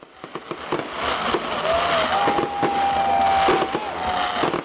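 Fireworks display: a few separate bangs at first, quickly thickening into dense, continuous crackling and popping from many shells.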